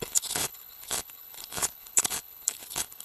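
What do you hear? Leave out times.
Irregular light taps and knocks on a cast-iron milling vise as it is nudged square on the mill table, with short bursts of metal scraping and rattling.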